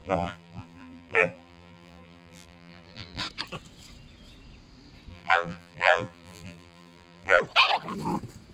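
A dog barking: about eight short barks, some in quick pairs, with gaps of a second or two between them.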